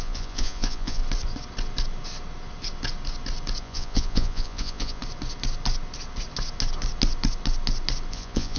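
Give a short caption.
Flat paintbrush scrubbing acrylic paint onto paper in many short strokes, a dry, uneven scratching of the bristles.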